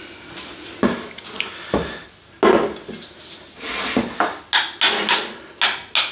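Crockery and cutlery handled on a table: separate knocks, the loudest about two and a half seconds in as a plate is set down, then a quick run of sharp clicks near the end.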